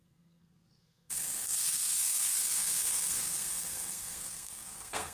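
Water hitting hot oil and masala paste in a wok, hissing and sizzling loudly with steam. It starts suddenly about a second in, then slowly dies down, with a single knock just before it cuts off.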